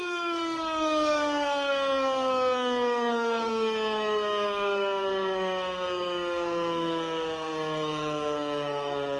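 Landert MSL-6 electric motor siren winding down at the end of its steady 'Entwarnung' all-clear tone. Its pitch slides smoothly and steadily downward as the rotor slows.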